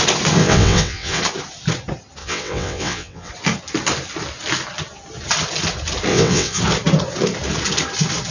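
A sharp knock about a second in, followed by scattered faint clicks and rustling.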